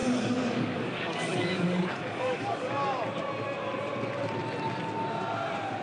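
Football stadium crowd noise: a steady din of many spectators' voices with a few faint individual calls rising out of it.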